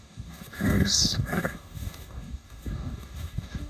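A Mangalarga Marchador stallion gives one snort through its nostrils about a second in, a noisy blow lasting about a second.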